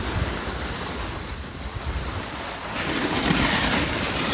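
Wind buffeting the microphone during a downhill ski run, with the hiss of skis sliding over snow; the noise grows a little louder about three seconds in.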